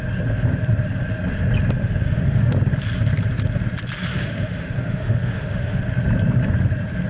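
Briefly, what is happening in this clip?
Jeep Wrangler Rubicon driving over sand, heard from under the vehicle: a steady low drivetrain and engine rumble with tyre and wind noise.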